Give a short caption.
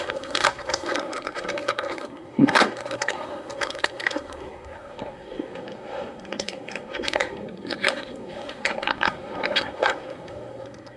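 Plastic wrap crinkling and tearing in irregular spurts as it is pulled and handled off a floor-standing loudspeaker.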